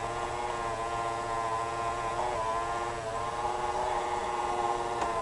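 A steady electrical hum with a buzzing edge, made of several held tones whose pitch wavers slightly a few times.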